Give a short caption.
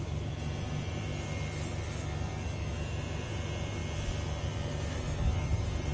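Cordless electric hair clipper buzzing steadily as it cuts short grey hair at the back of the head.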